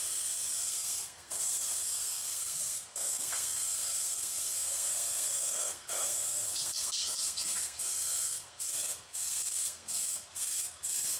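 Iwata HP-BC Plus airbrush spraying paint with a steady hiss, broken twice by brief pauses. About halfway through it turns to many short puffs a fraction of a second apart, the trigger worked on and off.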